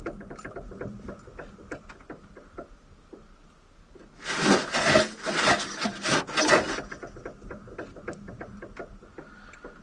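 Water pump pulley on a 6.0 Powerstroke diesel spun by hand with the belt off, whirring with a light ticking, louder for a couple of seconds about halfway through. The bearing has no play, and the noise is taken for the fan catching on something a little rather than a worn bearing.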